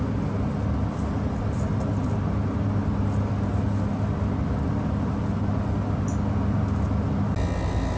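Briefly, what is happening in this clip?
Light rustling of dry barley stalks as a bundle is handled and tied with thread, over a steady low background hum.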